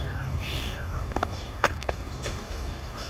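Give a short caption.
A young kitten mewing over and over.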